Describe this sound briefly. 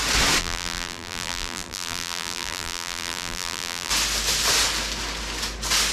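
Plastic shipping bags rustling and crinkling as they are rummaged through and items pulled out.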